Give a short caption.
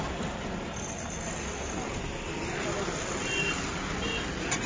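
Roadside street noise: traffic running steadily.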